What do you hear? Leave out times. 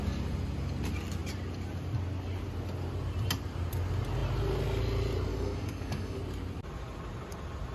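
Street traffic.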